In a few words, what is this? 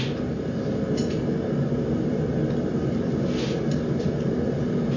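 power hammer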